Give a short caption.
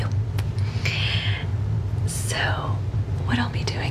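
A woman whispering close to the microphone, in short phrases throughout, over a steady low hum.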